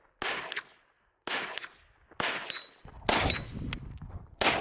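CZ Scorpion EVO 3 S1 9mm pistol fired five times in slow semi-automatic fire, about one shot a second. Each shot trails off in an echo, and a brief high ring follows some of them.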